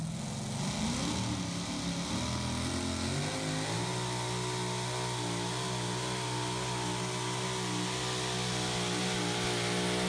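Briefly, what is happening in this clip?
Supercharged engine of a two-wheel-drive Chevrolet pulling truck running hard under load on a pull.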